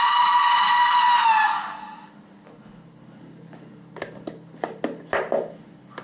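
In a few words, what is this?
model train whistle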